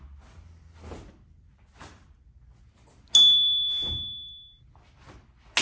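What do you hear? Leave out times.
Sharp snaps of a taekwondo uniform and thuds of bare feet on the floor as a poomsae form is performed: about a dozen short strokes at an uneven pace.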